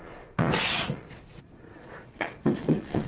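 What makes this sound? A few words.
hand plane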